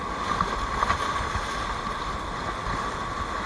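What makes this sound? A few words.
river rapid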